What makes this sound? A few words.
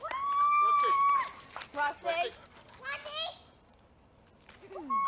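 whistle ball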